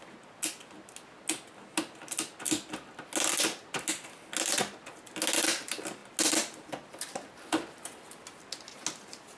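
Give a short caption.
Hands working on a bare laptop LCD panel, lifting its ribbon video cable off the back: irregular light clicks and taps of plastic and metal.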